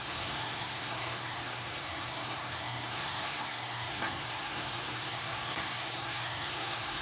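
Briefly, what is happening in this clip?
Chopped onions and tomatoes sizzling in hot oil in a frying pan, stirred with a wooden spoon that clicks and scrapes against the pan now and then. A steady low hum runs underneath.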